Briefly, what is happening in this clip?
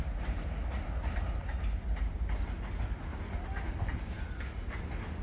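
Departing express train's passenger coaches rolling past and away, wheels clattering over rail joints above a steady low rumble.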